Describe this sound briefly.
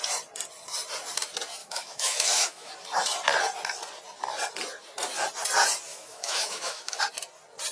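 Fresh palm leaves and bamboo being handled: irregular rustling and scraping as leaves are laid and pressed onto a bamboo lattice and bound with strips.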